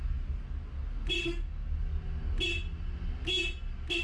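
Acura Integra (DC4) horn giving four short honks as the bare blue horn wire from the steering column is touched to ground, showing that it is the right wire.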